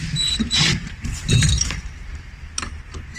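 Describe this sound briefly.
Metal clinks and clanks as a steel valve bracket with its bolted-on hydraulic valve block is shifted and turned over on a bench, with a few sharper knocks.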